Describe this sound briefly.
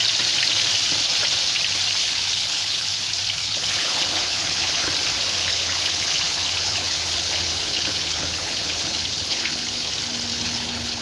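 Peeled raw peanuts frying in hot oil in a metal wok. The sizzle sets in suddenly as they go in and slowly dies down. Later a spatula stirs them.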